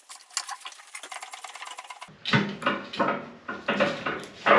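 A fast, even run of clicks, roughly a dozen a second, for about two seconds, then louder irregular metal clanks and knocks as car-lift parts and tools are handled.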